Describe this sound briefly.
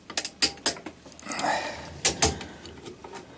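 Ratchet tie-down straps being cranked tight, the ratchet mechanism clicking in short runs of sharp clicks.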